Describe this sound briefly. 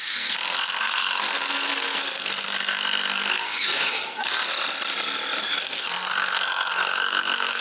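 Two Dewalt impact drivers, a 20V DCF787 and a 12V DCF801, hammering away at once as they drive screws into a wooden beam, with short breaks between screws.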